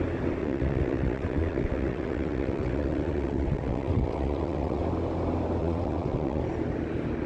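Vintage Sears Homart 20-inch box fan running steadily: a rush of air over a constant motor hum, its motor freshly rewired and its bearings cleaned and oiled. A few light clicks come about three and a half seconds in as the three-speed switch is turned toward low.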